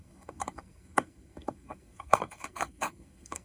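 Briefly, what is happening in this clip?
Scissors cutting and scraping at the seal of a small cardboard product box.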